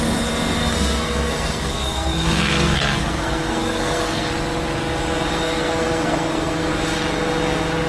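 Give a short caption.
Mikado Logo 600 electric radio-controlled helicopter in flight: a steady pitched hum from its motor and spinning rotor.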